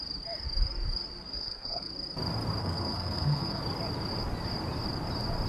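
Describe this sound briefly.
Crickets chirping in a faint, steady, high-pitched trill, with a few soft knocks underneath.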